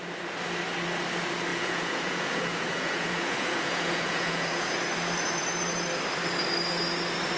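Toronto TTC subway train running through a station with a steady loud rumble and hum. Thin high-pitched whines come in about halfway through.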